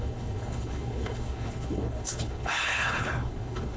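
A sharp click about two seconds in, followed by a short breathy exhale that fades within about half a second, as after a swig of a drink. Steady low electrical hum underneath.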